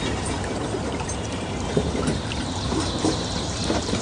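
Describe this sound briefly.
Molten aluminium poured from a crucible into ingot moulds: a quiet trickling pour over a faint steady hiss.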